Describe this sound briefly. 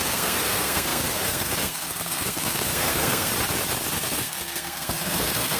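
Motorized maize sheller running while cobs are fed in: a loud, even rattling rush of kernels being stripped and thrown out, dipping briefly a few times.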